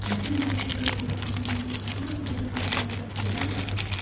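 Small plastic sticker packet crinkling in the fingers as it is pulled open: a run of short, quiet crackles.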